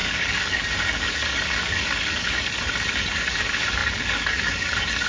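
Tilapia frying in hot oil in a pot on an outdoor propane burner: a steady sizzle over the burner's low roar.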